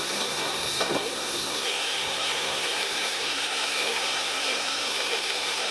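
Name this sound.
kitchen noise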